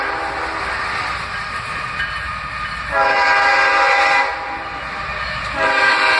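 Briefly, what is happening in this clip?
CSX freight locomotive's air horn sounding the grade-crossing signal.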